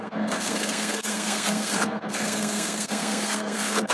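Welding arc crackling as an engine-mount bracket is tack-welded onto a scooter frame. It comes in two runs with a short break about two seconds in, over a steady low hum.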